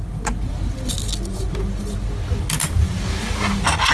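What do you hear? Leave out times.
Metal key blanks clinking against each other as they are picked up and handled from a pile on a wooden table.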